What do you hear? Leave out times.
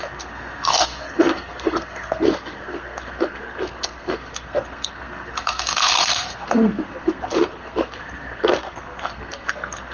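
Close-up crunching and chewing of deep-fried crispy chicken skin: irregular sharp crackles as it is bitten and chewed.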